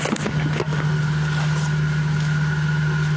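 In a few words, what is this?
exhaust fan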